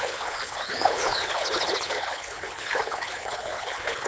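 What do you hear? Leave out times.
Shallow river babbling and gurgling steadily over a rocky riffle.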